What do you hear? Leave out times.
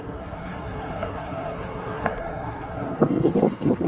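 A pontoon boat's motor runs steadily under way.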